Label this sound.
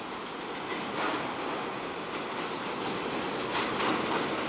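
subway train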